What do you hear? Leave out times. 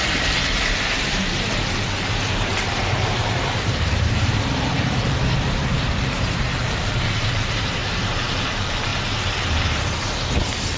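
Cubed potatoes frying in hot oil in a kadai: a steady sizzle.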